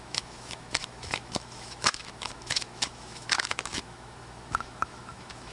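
A deck of tarot cards being shuffled and handled, giving irregular sharp snaps and flicks of the cards, with a denser run of them about three and a half seconds in.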